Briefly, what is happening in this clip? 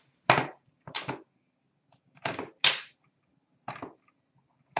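Hands handling and opening a sealed box of hockey trading cards.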